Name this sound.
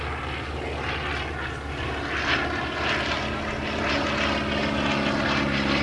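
airplane engine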